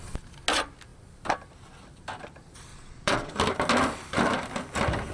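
Disposable aluminium foil tray being set down over food on a charcoal grill with metal tongs. A couple of sharp clicks and crinkles come about half a second in, then a cluster of foil crinkling and tongs scraping on the grate in the second half.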